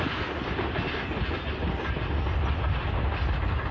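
A rail vehicle running through on the main line: a steady low rumble with wheels clicking over the rail joints.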